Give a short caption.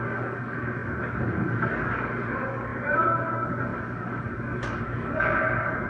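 Indoor ice rink sound: a steady hum with scattered sharp clicks and skate or stick noises on the ice.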